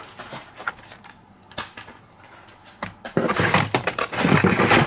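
Carded Hot Wheels cars in plastic blister packs being handled and set down: scattered light clicks, then a louder run of plastic-and-cardboard clattering and rustling in the second half.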